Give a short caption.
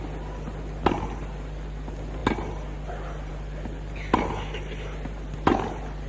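Tennis ball struck back and forth by rackets in a rally.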